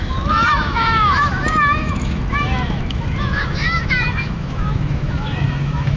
In the park people do all kinds of ball games, Children's game sound, Tennis sounds, Students are playing basketball, Traffic Sound, Zoom H6 M/S, +Rode Nt4